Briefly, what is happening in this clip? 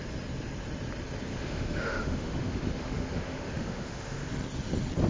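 Wind rushing over the microphone of a handlebar-mounted camera as a bicycle rides down a paved street, a steady low rumble.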